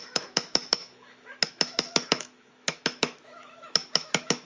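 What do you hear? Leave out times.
Workshop tool work.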